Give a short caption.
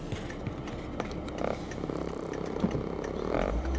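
Car interior: the engine and road noise, with scattered light knocks from a camera being handled and set on the dashboard.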